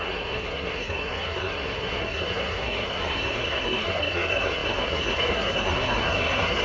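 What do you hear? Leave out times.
Twin-section 2TE116 diesel locomotive approaching with a freight train, its diesel engines growing steadily louder as it nears. The sound is a low rumble with a steady high whine over it.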